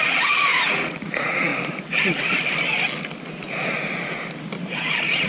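Spinning reel being cranked in a few short spells, its gears whirring as line is wound in.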